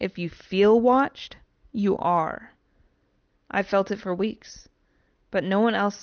Speech > Solo speech
A creepy hook dealing with paranoia and unseen observers—great for horror or conspiracy narratives.